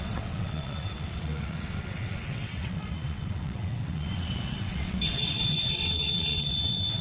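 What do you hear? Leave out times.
After a moment of silence, a steady low rumble of street background noise.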